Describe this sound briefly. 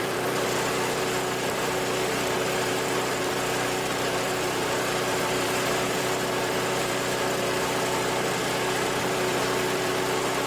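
Tecumseh HSSK40 4 hp Snow King four-stroke engine running on the bench, with no load.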